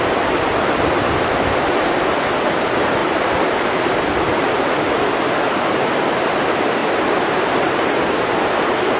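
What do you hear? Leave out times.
Fast mountain river rushing over rocks and boulders: a steady, unbroken roar of white water.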